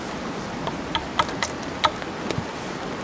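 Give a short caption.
Steady rain falling on a poncho pitched as a tarp overhead, with scattered sharp ticks.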